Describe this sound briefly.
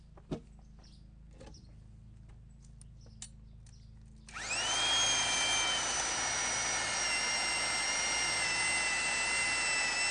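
Homemade electric chainsaw driven by an 8-amp Porter Cable half-inch drill motor, after a few handling clicks.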